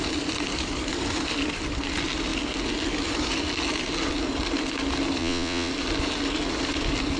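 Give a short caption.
Bicycle in motion: steady tyre rolling noise with a constant low hum.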